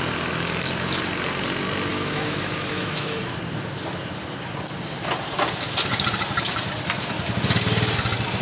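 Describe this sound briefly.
Street traffic.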